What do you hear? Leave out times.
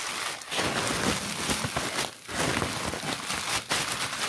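Clear plastic sheet crinkling and rustling in irregular bursts as it is gathered and twisted closed by hand around a bundle of bananas and leaves.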